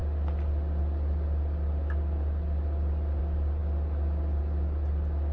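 Steady low hum of a running machine, with a faint even throb a little above it, and a couple of faint small clicks.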